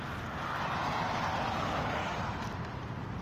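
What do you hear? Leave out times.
Road traffic beside a bike path: cars passing one after another, with about four rushing swells of tyre and engine noise that rise and fade.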